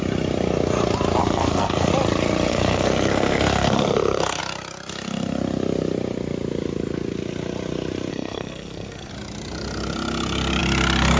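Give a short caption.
Riding lawn mower engines running and revving as racing mowers lap a dirt track, swelling and fading as they pass.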